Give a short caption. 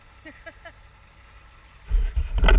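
A distant engine idling steadily, with a faint steady whine over its hum.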